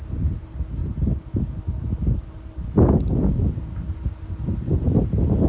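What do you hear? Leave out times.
Wind buffeting a phone's microphone: a loud, uneven low rumble that surges and drops.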